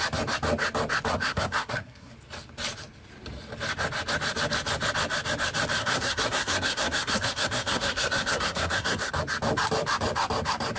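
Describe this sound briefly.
Sandpaper rubbing on a knife's wooden handle scales by hand in fast back-and-forth strokes.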